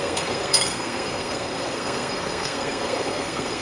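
Steady rumble of a commercial kitchen range-hood extractor fan. Sharp metallic clinks of a steel ladle against the bowls come twice in the first second, the second one loud and ringing.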